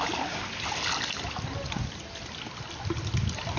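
Hands groping and splashing in shallow muddy water, with small trickles and drips as water runs off. Heavier low sloshes come near the end.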